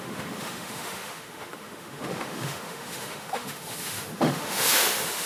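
Ocean waves and wind that start abruptly and surge louder in swells, the biggest about four and a half seconds in. A short sharp knock comes just before that swell.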